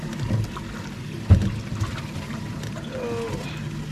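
Steady low hum of a bass boat's bow-mounted electric trolling motor, with a single sharp knock on the boat about one and a half seconds in.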